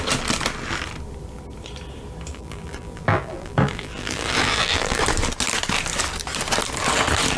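Cardboard and plastic packaging crinkling and rustling as a knife package is handled and opened, growing busier over the second half. Two light knocks a little over three seconds in, as a folding knife is set down on the wooden tabletop.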